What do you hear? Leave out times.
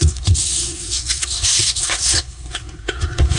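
Paper being handled and slid across a cutting mat: soft rustles and light knocks and clicks.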